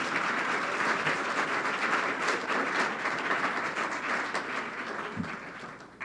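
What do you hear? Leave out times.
Audience applauding.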